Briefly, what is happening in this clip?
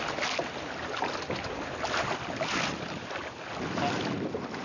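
Water splashing and slapping against a sailing boat's hull as it moves through light chop, with wind buffeting the microphone.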